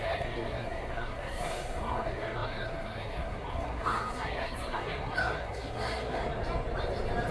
Beitou, Taipei City - Inside the MRT
Inside the MRT, Sony PCM D50 + Soundman OKM II